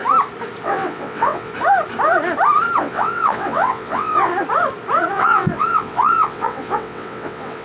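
A litter of German Shepherd puppies whimpering and squeaking: many short, overlapping cries that rise and fall in pitch, dying away about six and a half seconds in.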